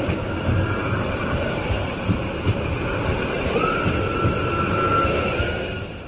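Tatra KT4D articulated tram rolling past close by: a steady rumble of wheels on rail with a few sharp clicks, and a steady high whine from about four seconds in. The sound drops away about six seconds in, leaving a quiet background.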